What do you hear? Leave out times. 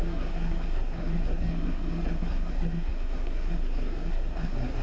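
Single-engine Cessna's piston engine and propeller running at low taxi power, a steady drone.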